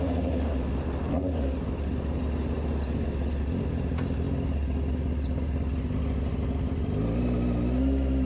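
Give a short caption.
Honda CB650R's inline-four engine heard from the saddle while riding at low street speed.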